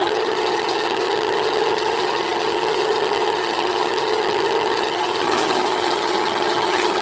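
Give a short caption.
Home-movie film projector running steadily, with a motor hum and film-transport whir holding a few fixed tones.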